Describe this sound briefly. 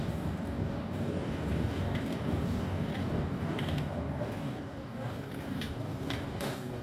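Stainless-steel rods and blue plastic end pieces of a towel drying rack clinking and clicking as they are handled and fitted together, a few sharp clicks at uneven intervals.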